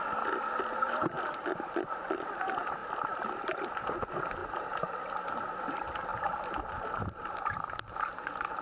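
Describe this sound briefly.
Underwater recording.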